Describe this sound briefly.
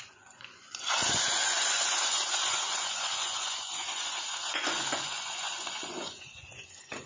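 A tadka of cumin seeds, dried red chillies and curry leaves sizzles in a small pan.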